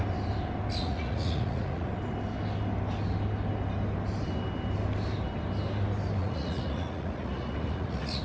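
City ambience: a steady low traffic rumble, with short high chirps scattered over it.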